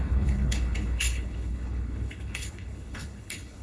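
A handful of faint, sharp clicks and small scrapes of a flathead screwdriver working the body-fixing screw of a plastic Lima model locomotive, with a low hum that fades out about two seconds in.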